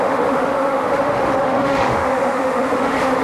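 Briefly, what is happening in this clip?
Many Africanized honey bees buzzing loudly and steadily around an opened hive, agitated enough to be stinging at the beekeeper's gloves.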